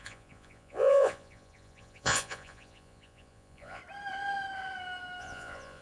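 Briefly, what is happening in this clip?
Sharp knocks and thumps of a steel cant hook working a heavy log over on a sawmill bed.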